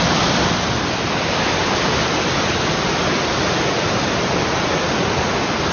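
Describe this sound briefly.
Middle North Falls, a 106-ft waterfall, rushing in a steady, loud, unbroken noise heard close to the falling water.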